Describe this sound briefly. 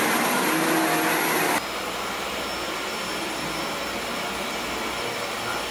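A series of upright vacuum cleaners, including a Dyson Ball Animal 2 and a Shark Apex, each running at full power on carpet. Each gives a steady loud rush of air and motor, and the first has a thin high whine over it. The sound switches abruptly from one machine to the next a few times, and the last one is noticeably quieter.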